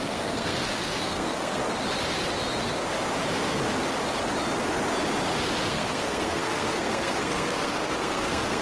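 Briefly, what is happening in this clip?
Loud, steady rush of airflow over the microphone of a camera riding in an unpowered 1/6-scale BAC IV model glider in flight, with a faint high whistle that wavers in and out.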